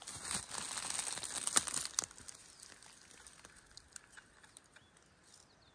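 Crackling, crunching rustle of many small clicks for about two seconds, then fading away. A few faint high chirps come near the end.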